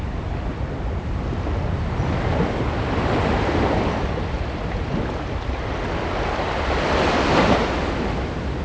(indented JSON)
{
  "title": "雙口, Lieyu Township - At the beach",
  "date": "2014-11-04 10:21:00",
  "description": "Sound of the waves, At the beach\nZoom H2n MS+XY",
  "latitude": "24.44",
  "longitude": "118.23",
  "altitude": "4",
  "timezone": "Asia/Shanghai"
}